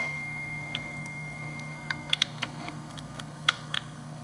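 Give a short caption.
Irregular small clicks and taps of hard plastic as a plastic fuel pump assembly is handled and fitted, over a steady low hum.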